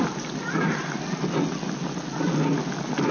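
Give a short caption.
Pozole boiling hard in an open cast-iron disc wok.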